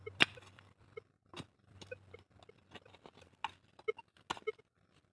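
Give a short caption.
A small hand pickaxe chopping into hard, stony soil.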